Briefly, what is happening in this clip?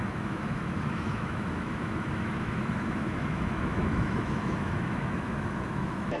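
Steady low rumble of distant road traffic, with no distinct events.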